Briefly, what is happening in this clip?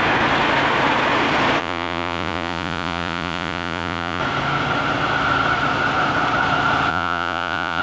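Street traffic: cars passing, with an A2 class tram approaching.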